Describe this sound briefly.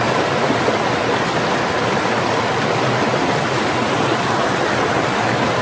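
Small woodland waterfall on a rocky stream, water splashing steadily into a pool as an even, unbroken rush.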